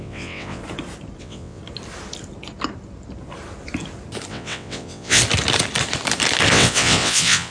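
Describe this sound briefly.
A few faint light clicks.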